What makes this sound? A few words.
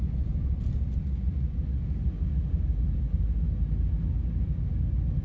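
car interior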